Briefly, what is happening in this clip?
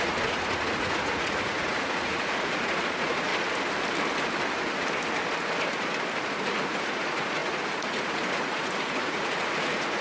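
Heavy rain falling steadily on a corrugated roof: an even hiss, with a few sharp drip ticks.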